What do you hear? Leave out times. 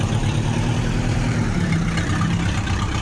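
Engine idling sound, running steadily with a fast, even low pulse, laid over the toy footage.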